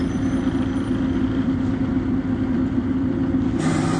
Sound effects > Vehicles
final bus 29
bus, finland, hervanta